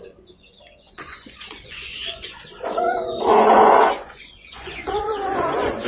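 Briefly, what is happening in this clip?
Domestic chickens clucking in a few short pitched calls.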